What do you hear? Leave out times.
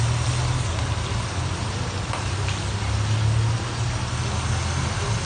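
Crinkle-cut fries deep-frying in hot oil in a wok, the oil bubbling and sizzling steadily over a low rumble.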